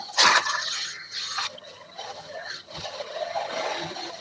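Hand-held applicator wiping tyre polish over a rubber tyre sidewall, an uneven rubbing, scraping sound. About half a second in there is one short, sharp, louder noise.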